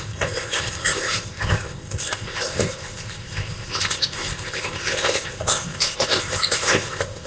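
Plastic packaging crinkling and rustling as an item wrapped in plastic is handled and unwrapped by hand, in irregular short crackles.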